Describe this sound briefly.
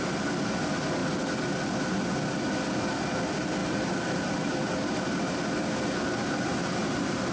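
Steady rushing roar of greenhouse soil steaming: steam being driven under a plastic steam sheet to disinfect the soil.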